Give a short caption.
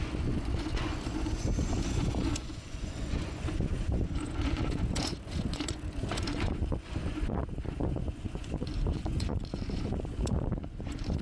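Wind rumble on the camera's microphone, with constant rattling and knocking from the ride over a concrete footpath.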